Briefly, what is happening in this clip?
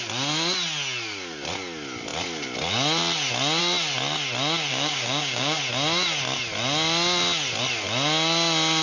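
Husqvarna 272XP two-stroke chainsaw running at high revs while ripping lengthwise through a log.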